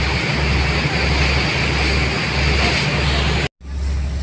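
Wind on the microphone over the steady noise of a moving boat, its engine and the rushing water of its wake. The sound cuts out abruptly about three and a half seconds in, then returns quieter.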